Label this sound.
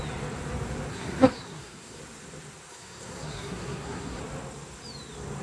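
honeybees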